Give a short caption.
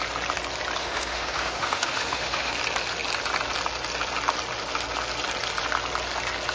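Chicken leg quarter sizzling in shallow oil in a skillet: a steady hiss full of constant small pops and crackles, with a few sharper clicks now and then.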